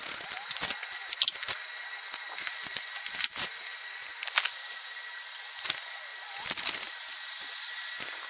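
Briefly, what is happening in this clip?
Used engine oil draining from a Chevy Silverado's oil pan in a thin stream, splashing steadily into a foil drip pan of oil, with scattered clicks and drips.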